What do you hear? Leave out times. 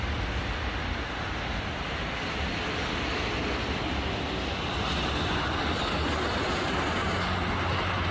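Jet engines of a Boeing 787 on final approach with its landing gear down.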